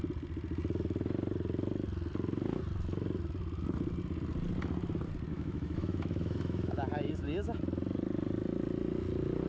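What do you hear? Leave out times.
Dirt bike engine running on a rough forest trail, its pitch rising and falling as the throttle is worked up and down.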